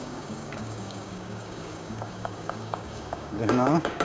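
Tomato paste frying gently in oil in a pot while a wooden spoon stirs it: a soft sizzle, with light scattered taps and scrapes of the spoon against the pot.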